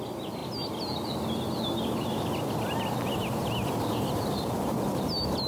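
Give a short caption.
Outdoor ambience fading in: small birds chirping with many quick, short calls over a steady low background noise.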